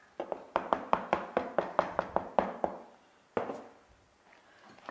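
Pastry dough being handled on a plastic pastry board. A sharp knock comes at the start, then a quick run of about fifteen sharp taps, some six a second, as the board is dusted with flour. A single knock follows as the dough is set back down, and there is softer handling near the end.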